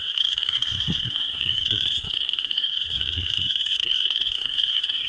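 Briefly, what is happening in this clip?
A dense chorus of frogs calling in a marsh: many overlapping short, rising, pulsed trills repeat without a break.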